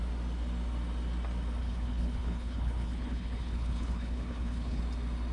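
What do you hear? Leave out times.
Steady low mechanical hum with an even background hiss, unchanging throughout, and a few faint light clicks.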